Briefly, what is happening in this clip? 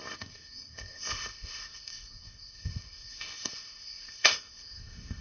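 Heavy stones being set down in grass to ring a campfire: soft low thumps and rustling of grass.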